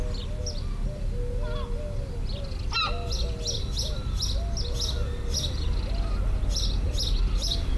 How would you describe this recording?
Sitting on the quayside on World Listening Day watching the mist lift over the boats at Wells. Binaural recording best enjoyed on headphones.